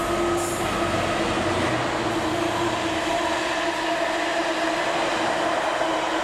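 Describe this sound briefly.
Freightliner Class 66 diesel locomotive passing through at speed with a long intermodal container train.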